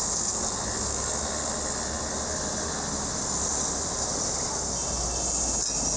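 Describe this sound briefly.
Doosan 160 wheeled excavator's diesel engine running steadily with a low rumble, with a few short knocks as the machine works.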